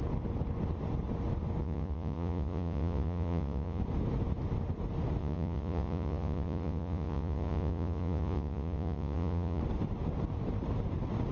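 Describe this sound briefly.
Bass boat under way at speed on its 150 hp outboard motor: a steady, even rush of wind buffeting the microphone over the motor running at a constant pace, with a faint steady whine from the motor.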